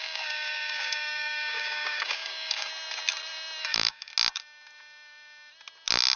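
Three short loud knocks as a hand punch is driven through leather into a wooden board: two close together about three and a half seconds in, one near the end. Before them, a faint steady hum of several held tones.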